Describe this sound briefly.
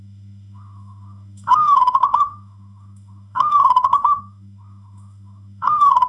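Zebra dove (local perkutut) cooing.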